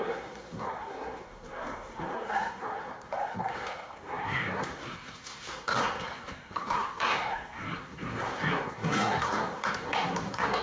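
Smooth collie puppies play-growling, whining and yipping while tugging at a toy, with claws clicking and scrabbling on a wooden floor, busiest from about five and a half seconds in.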